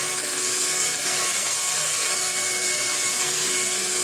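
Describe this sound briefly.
Shop vacuum switched on abruptly and running steadily, its motor whining as it draws sawdust through a hose into a homemade bucket cyclone dust separator.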